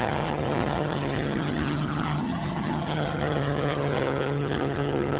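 Boeing B-17G Flying Fortress's four Wright R-1820 Cyclone radial engines droning as the bomber flies low past, the pitch falling slightly as it goes by.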